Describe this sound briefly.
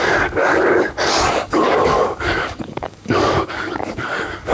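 A man breathing hard while doing press-ups.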